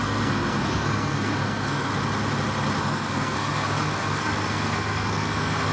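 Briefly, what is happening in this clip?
Truck engine running with a steady low drone, heard from inside the cab as the truck rolls slowly along.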